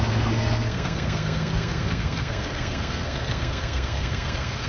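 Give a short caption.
Fountain jets splashing steadily into a pool, a dense hiss of falling water.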